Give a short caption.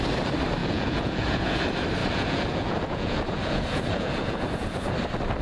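Double-deck TGV high-speed train running past and drawing away.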